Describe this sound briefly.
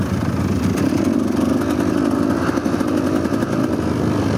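Dirt bike engine running while being ridden on a trail, its revs rising and falling with the throttle.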